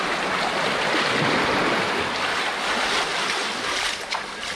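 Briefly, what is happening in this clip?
Shallow seawater sloshing and splashing as a woven basket of cut blackfish meat is swished and dunked to wash out the blood, with wind on the microphone.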